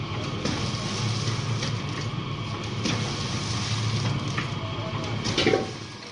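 Vertical form-fill-seal salt packing machine running: a steady motor hum under an even hiss, with occasional light clacks from its mechanism and a louder clunk about five and a half seconds in, after which it goes quieter.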